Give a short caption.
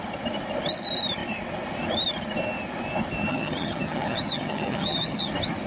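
Glider's audio variometer tone gliding up and down in pitch over and over, over a steady rush of air past the canopy. The rising pitch signals climb, as the glider circles through lift.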